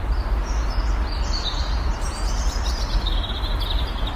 Bird’s dawn chorus on a cold January morning
Quiet hum of road in the background